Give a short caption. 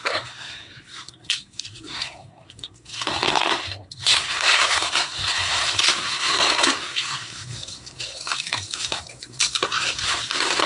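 Bubble wrap and plastic packaging rustling and crinkling in irregular bursts with sharp crackles, as the wrap is cut open with a utility knife and peeled off a plastic measuring jug.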